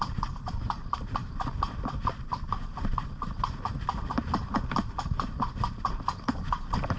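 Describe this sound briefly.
A pony's hooves clip-clopping in a steady, even rhythm of hoofbeats as it is ridden, over a steady low rumble.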